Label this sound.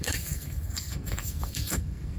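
playing cards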